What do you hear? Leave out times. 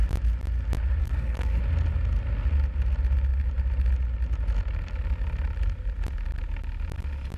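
Snowmobile engine running under way, a loud steady low rumble heaviest in the bass.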